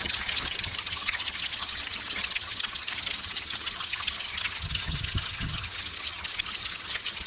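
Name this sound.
water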